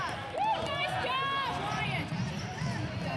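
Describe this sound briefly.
A basketball being dribbled on a hardwood gym floor, repeated bounces through most of the stretch, with sneakers squeaking as players run and voices calling from the court and sidelines, all echoing in the gym.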